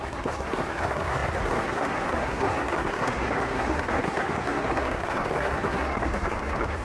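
A large seated audience applauding, the clapping swelling about half a second in and easing off near the end.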